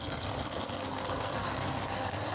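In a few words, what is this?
car engine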